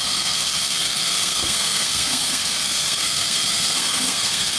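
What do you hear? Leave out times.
Sawmill machinery running with a steady high hiss, and scattered light clicks and knocks.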